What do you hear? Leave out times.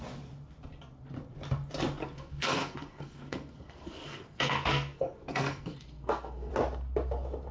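Plastic shrink wrap crinkling and tearing as it is cut and pulled off an Upper Deck The Cup hockey card tin, mixed with many short sharp clicks and knocks as the tin is handled and opened and its inner box lifted out.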